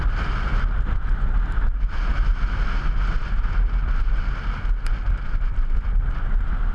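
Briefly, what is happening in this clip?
Wind rushing over a helmet camera's microphone as a downhill mountain bike rolls fast down a dirt track, with tyre noise on loose dirt and occasional knocks over bumps.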